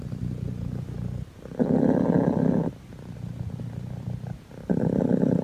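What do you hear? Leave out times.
A cream British Longhair cat purring. The purr swells and eases with each breath.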